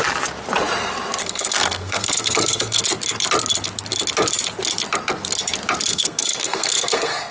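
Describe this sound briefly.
Hand ratchet and socket clicking on a rusty 17 mm brake caliper bolt as it is worked loose, with metal tool clinks.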